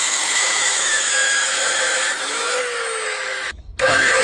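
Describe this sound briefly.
Cheap Harbor Freight chop saw cutting 1-inch square steel tube. There are three separate cuts, each a loud motor whine that sags in pitch as the blade bites into the steel. The cuts are separated by two sudden breaks.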